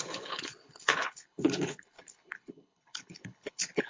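Scissors snipping the ends of a ribbon: a few short, crisp cuts and clicks of the metal blades in the first two seconds, then a few light clicks near the end.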